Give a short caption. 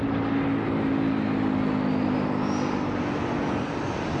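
Jet engines of an Airbus A320 (CFM56 turbofans) running loudly.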